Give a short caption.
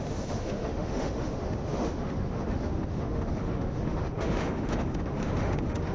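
Mumbai suburban electric local train running along the track, heard from its open doorway: a steady, loud rumble of wheels on rail, with wind buffeting the microphone.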